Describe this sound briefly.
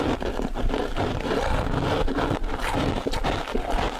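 Biting and crunching through a frozen purple ice block coated in passion fruit pulp, with chewing of the ice, heard as a dense run of irregular crackles and crunches.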